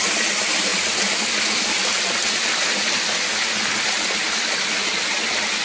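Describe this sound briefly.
Spring water splashing steadily down a small artificial waterfall, spilling over a log into a creek.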